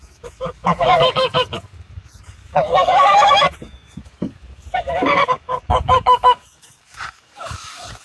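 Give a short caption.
Domestic geese, a Toulouse gander among them, honking in about five loud bouts of rapid calls.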